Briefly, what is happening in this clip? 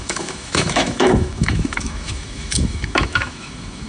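Small hatchet splitting pine kindling: a series of sharp, irregularly spaced chops and cracks of the blade into wood.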